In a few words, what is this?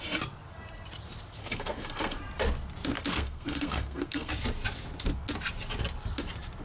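switch plate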